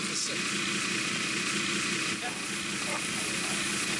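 A steady engine drone runs without a break, with faint low voices over it.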